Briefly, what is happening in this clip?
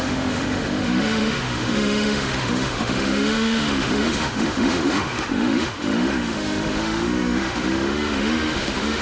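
KTM two-stroke dirt bike engine running at idle, just after it has started.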